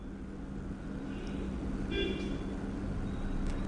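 Marker squeaking on a whiteboard in short strokes while writing, two brief high squeaks a little over a second apart, over a steady low hum.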